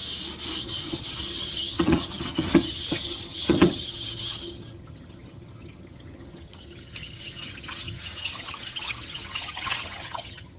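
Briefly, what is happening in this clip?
Gloved hands scrubbing a soapy carbon-steel wok in a stainless steel sink, cleaning off rust.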